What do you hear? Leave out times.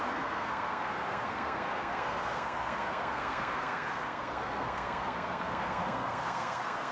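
Steady freeway traffic noise blended with a long freight train of loaded hopper cars rolling past.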